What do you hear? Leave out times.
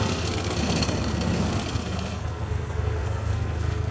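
Cabin noise of a small single-engine propeller plane landing: a steady deep engine and propeller drone.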